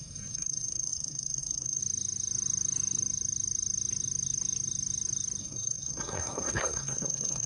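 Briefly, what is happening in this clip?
Steady outdoor summer insect chorus, high and continuous.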